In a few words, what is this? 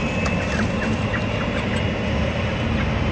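chicken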